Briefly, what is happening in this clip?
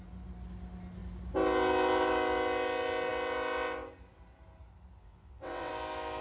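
Freight diesel locomotive's multi-chime air horn sounding four blasts: long, short, long, and a last long one that is quieter. Underneath is the low rumble of the train's engines and cars.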